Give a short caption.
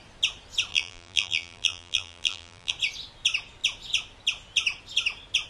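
Squirrel chirping.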